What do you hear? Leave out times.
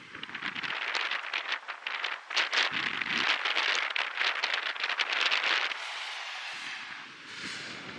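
Wind buffeting the microphone beside a main road, with road traffic passing. Low rumbling gusts come at intervals.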